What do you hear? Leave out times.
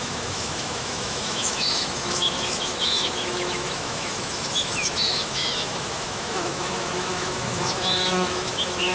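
Flying insects such as bees and flies buzzing faintly as a steady low hum, with short high chirps here and there.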